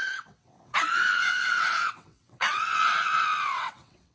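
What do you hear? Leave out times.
A pug howling: three long, high-pitched yowls in a row, the first rising in pitch.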